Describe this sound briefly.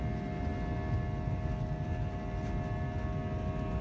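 Airbus A320-232's IAE V2500 engines at takeoff thrust, heard from inside the cabin: a loud, steady buzz of several held tones over a deep rumble. The buzz is the fan's buzz-saw noise at high power.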